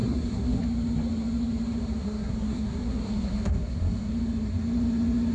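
Off-road 4x4's engine idling steadily, heard from inside the cab, with one sharp thump a little past halfway. The engine note picks up slightly near the end.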